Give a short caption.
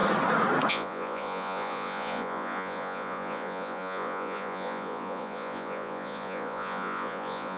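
Waterbirds calling on a lake.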